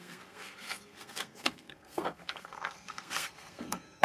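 A cloth rag wiping down the dirty plastic and metal housing of a chainsaw, in irregular rubbing strokes. The strokes get louder about four seconds in as the wiping moves to the bench mat.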